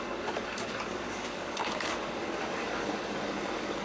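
Steady background noise with a faint low hum, broken by a few short clicks, most of them about two seconds in.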